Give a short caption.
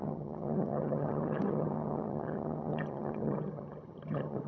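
Rough sea water rumbling and splashing around a low, kayak-mounted camera, with several sharp knocks on the Jackson Cuda 14 sit-on-top hull.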